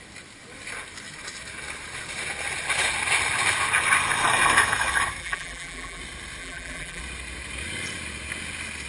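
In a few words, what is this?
motorcycle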